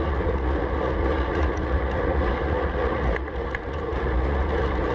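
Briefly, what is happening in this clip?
Steady wind rush buffeting the microphone of a handlebar-mounted camera, with tyre and road noise from a racing bicycle ridden at about 36 km/h.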